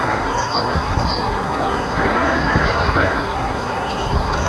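Small songbirds chirping and whistling in short high notes, several a second, some sliding down in pitch, over a faint steady outdoor hiss.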